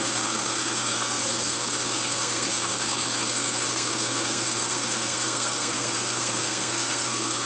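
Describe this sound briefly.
Bathroom sink tap running steadily.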